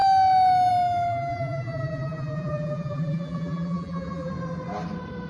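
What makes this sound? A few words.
siren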